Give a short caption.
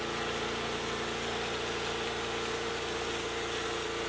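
TimberKing 1220 bandsaw mill running steadily, its band blade cutting through a mesquite log over the engine's steady running.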